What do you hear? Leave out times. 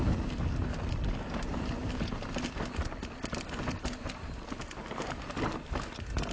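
Polygon Siskiu T7 mountain bike rolling down a dry dirt trail: knobby tyres crunching over dirt, leaf litter and loose stones, with constant small clicks and rattles from the bike over bumps and a low rumble.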